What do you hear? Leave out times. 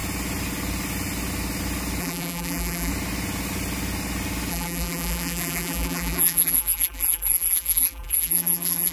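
Tractor-driven air compressor running steadily.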